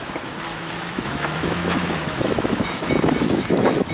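Wind buffeting the camera microphone: an uneven low rumble that gets stronger and gustier in the second half.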